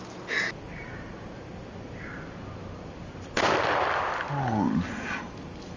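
A homemade cap-gun-powder bomb goes off with one sharp, loud bang about three and a half seconds in, and the bang dies away over a second or so. A brief voice-like cry that falls in pitch follows it.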